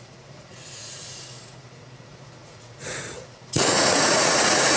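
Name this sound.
butane torch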